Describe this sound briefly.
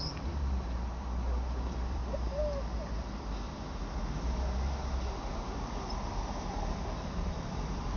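Street traffic ambience picked up by an action camera's microphone.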